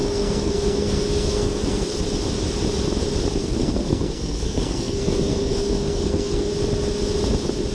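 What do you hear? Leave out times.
Audi R8 cruising at freeway speed, heard from a hood-mounted action camera: heavy wind rushing over the microphone with a steady engine drone underneath.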